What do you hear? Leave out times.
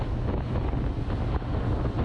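Wind buffeting the microphone on a fishing boat running fast at sea, over the rush of its wake and the engine.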